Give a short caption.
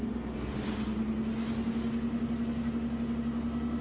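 Transit bus with a Cummins Westport ISC-280 engine and ZF Ecomat automatic transmission, pulling away and accelerating, heard from inside the cabin. A steady whine and low rumble.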